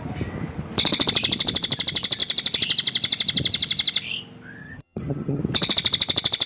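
Crested jay (cililin) giving its loud, tight rolling rattle: a long rapid trill of about three seconds, then a shorter burst of about a second after a brief break, with softer calls in between.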